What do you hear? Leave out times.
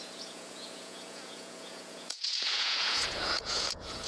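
Two sharp rifle cracks.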